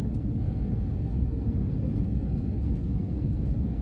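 Steady low rumble of an Airbus A320neo airliner's engines and airflow, heard inside the passenger cabin during the approach, with a faint steady hum laid over it.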